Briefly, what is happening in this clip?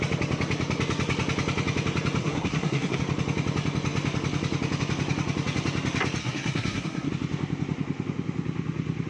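Homemade công nông farm truck's single-cylinder diesel engine chugging in rapid, even beats as it hauls a heavy load of logs up a steep dirt track.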